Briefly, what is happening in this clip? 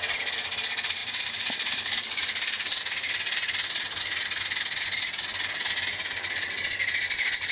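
Live-steam 16mm-scale Roundhouse garden-railway locomotive running under steam, its chuff pipe giving a rapid, even exhaust chuffing over a steam hiss.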